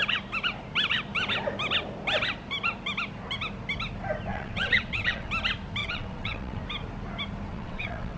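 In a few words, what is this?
puppy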